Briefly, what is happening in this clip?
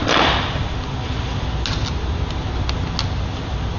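A few light clicks and ticks from small parts being handled and adjusted on a motorcycle handlebar, over a steady low hum.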